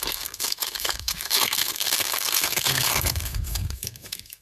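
Foil wrapper of a Panini Prizm football card pack being torn open and crinkled by hand: a dense run of sharp crackles, loudest at the first rip, stopping shortly before the end.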